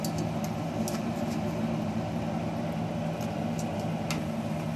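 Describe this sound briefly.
Steady motor hum of a kitchen appliance running, with a few light metallic clinks from tongs and a ladle against a steel tray and stockpot as vegetables are added and stirred.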